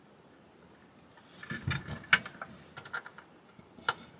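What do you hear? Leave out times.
Light clicks and taps of hand work on the wire terminals of a metal solar combiner box.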